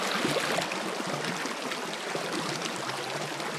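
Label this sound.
creek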